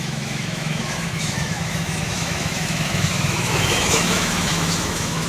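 A motor vehicle's engine runs as it passes on the street. It starts under half a second in, grows louder to a peak about two-thirds of the way through, then eases off.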